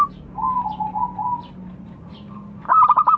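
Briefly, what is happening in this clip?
Zebra doves (perkutut) cooing.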